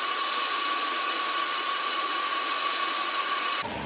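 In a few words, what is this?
machinery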